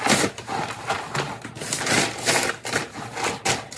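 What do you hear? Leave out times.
Loose paper bedding rustling and crinkling as it is poured from a plastic bag into a plastic bin and spread around by hand, in irregular crackly bursts.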